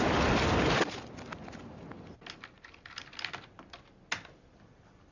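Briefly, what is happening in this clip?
A loud, noisy crash-like burst.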